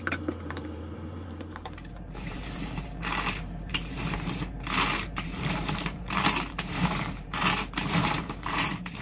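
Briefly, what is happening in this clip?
A few light clicks from a seasoning shaker.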